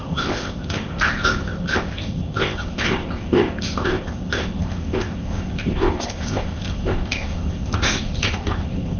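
A person eating cooked blue crab by hand, close to the microphone: irregular small clicks and smacks of chewing and lips, and fingers picking at the crab shell.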